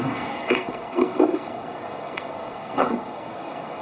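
Light metal clicks and taps from handling a Trangia simmer ring against a brass alcohol burner. There is a sharper click about three quarters of a second in, a few small knocks just after, and another click about three seconds in.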